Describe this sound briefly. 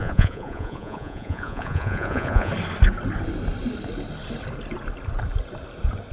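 Scuba diver's regulator breathing heard underwater.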